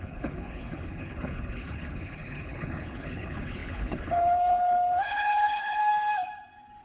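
Austro-Hungarian 0-8-0 steam locomotive 414.096 hissing steam at its cylinders as it moves slowly. Its steam whistle then blows for about two seconds, stepping up in pitch partway through, and cuts off.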